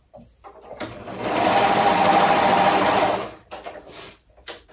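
Sewing machine stitching in one steady run of about two seconds, picking up speed as it starts and stopping shortly after: top-stitching the folded edges of a small fabric pocket. Light clicks and handling sounds come before and after the run.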